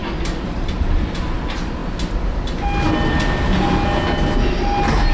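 Stationary JR East E231-series commuter car with a steady low rumble from its running equipment and a few faint ticks. From about three seconds in, faint steady tones join it, and about five seconds in there is one sharp loud clunk.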